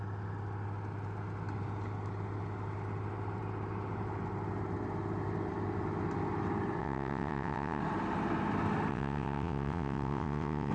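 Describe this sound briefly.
Diesel tractor engine running steadily under load as it drives a front-mounted reaper through standing wheat.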